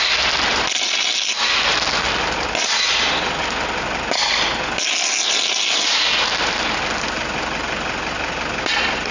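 A 230 V low-voltage short circuit in an oil-filled power cable on a utility pole, arcing and burning: a loud, continuous sputtering hiss with about five sharp cracks, easing somewhat after about six seconds.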